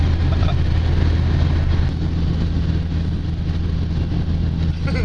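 Neon's four-cylinder engine droning through an exhaust with no muffler, heard from inside the cabin while cruising at highway speed. A steady, loud low drone over road noise.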